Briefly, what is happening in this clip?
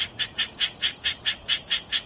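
An animal calling.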